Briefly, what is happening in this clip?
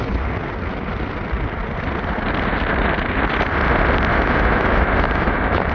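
Steady rumble and hiss of a moving vehicle heard from inside, with road and wind noise.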